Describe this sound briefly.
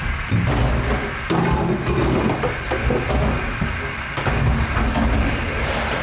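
Stainless steel pots being scrubbed by hand in a sink of soapy water.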